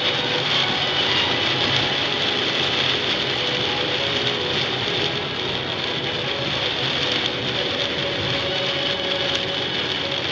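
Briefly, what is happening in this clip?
Steady hiss of heavy rain and tyre spray on a wet highway, heard from inside a moving car, with engine and road noise underneath.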